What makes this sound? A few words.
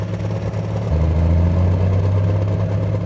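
tractor engine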